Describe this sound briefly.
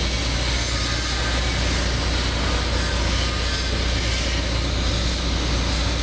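TIG welding arc running steadily on the cap pass of a 2-inch pipe joint: an even hiss with a low hum underneath.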